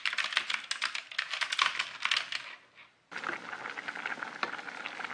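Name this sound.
frying pan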